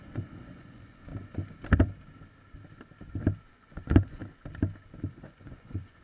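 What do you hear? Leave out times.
Dirt bike ridden slowly over a loose, rocky trail.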